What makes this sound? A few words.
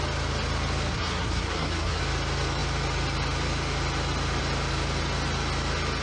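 lawn mower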